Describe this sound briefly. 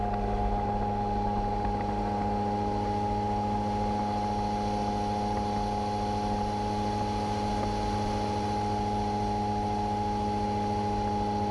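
Microlight trike's pusher engine and propeller running at low power.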